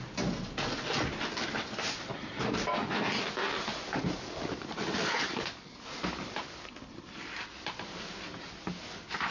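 Irregular crunching and crackling: a run of sharp cracks and crunches of varying loudness, with no steady rhythm.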